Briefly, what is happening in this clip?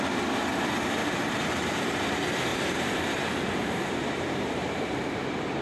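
A train passing close by.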